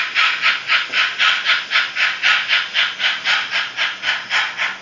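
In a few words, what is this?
model train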